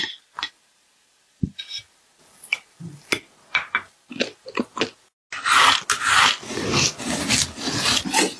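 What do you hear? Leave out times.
Crunching and crackling of a crisp, nut-studded shell on a taro mille-crêpe roll being broken into.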